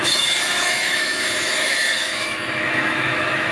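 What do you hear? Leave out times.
Table saw running and cutting wood, the blade's steady whine and rasp going on as pieces are fed through, in several separate passes whose tone shifts abruptly from one to the next.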